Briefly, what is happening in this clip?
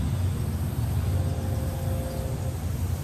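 Low, steady outdoor background rumble that slowly fades through the pause, with no distinct events.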